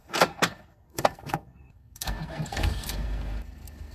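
A few sharp clicks and knocks, then a motorhome's engine starts a little past halfway and keeps running with a low rumble.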